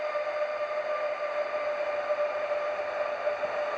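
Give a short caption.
Siemens GTO traction inverter of an ÖBB Class 1016 Taurus electric locomotive, the 'Doremi' inverter, whining on a steady tone as the locomotive hauls its train away from the platform, over the growing noise of wheels on the rails.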